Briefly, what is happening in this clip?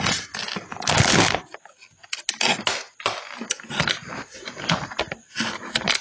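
Hands handling twisted electrical wire and plastic modular switches in a wooden switch board: irregular clicks, knocks and rustling, with a few louder knocks.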